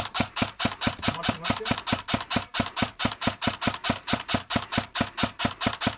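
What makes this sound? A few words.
airsoft gun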